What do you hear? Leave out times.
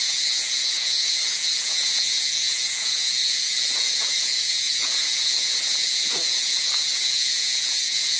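Continuous high-pitched insect chorus, a steady droning buzz that does not change, with a few faint rustles and one brief faint call.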